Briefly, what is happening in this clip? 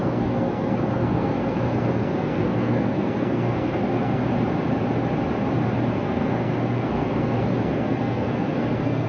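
Steady, loud drone of running ventilation machinery, an even hum with several constant tones.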